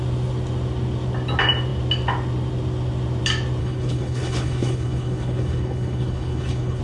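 A few light metallic clinks of small metal parts being handled, the loudest about one and a half seconds in, over a steady low hum.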